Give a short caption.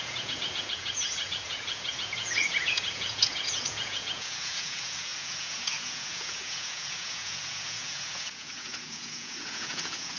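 Forest ambience.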